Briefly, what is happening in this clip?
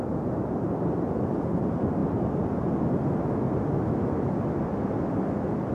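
Steady beach ambience: an even, low rushing of ocean surf mixed with wind on the microphone, with no distinct engine or motor tone.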